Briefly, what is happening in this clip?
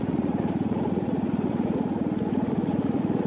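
Small engine of a ride-on miniature train running steadily at an even speed.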